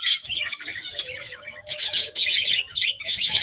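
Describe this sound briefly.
A flock of budgerigars chattering and warbling.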